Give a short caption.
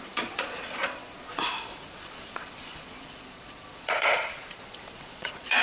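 Metal baking pan and oven rack clattering and scraping as a foil-covered pan is taken out of a toaster oven and set down on a counter.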